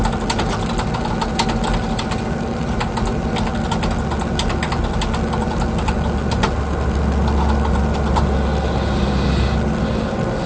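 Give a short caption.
Steady mechanical running hum and clatter of an 8 mm film projector.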